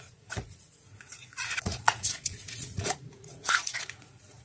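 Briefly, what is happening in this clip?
Slime being handled and squeezed out of a small plastic bottle.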